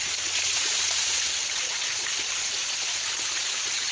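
Steady rush of running water, with small splashes and drips ticking through it.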